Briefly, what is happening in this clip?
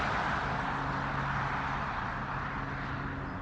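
A car driving away along a street, fading.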